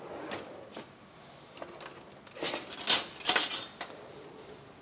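Metal kitchen utensils clinking and knocking against stainless steel pots on the stove, a few light knocks, then a cluster of sharper clinks about two and a half seconds in.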